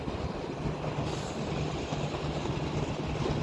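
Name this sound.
freight train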